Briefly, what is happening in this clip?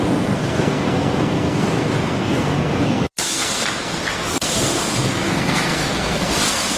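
Steady factory-floor machinery noise, a dense wash of hum and hiss.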